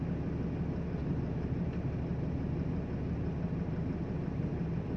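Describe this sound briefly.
Steady low engine rumble of heavy diesel machinery.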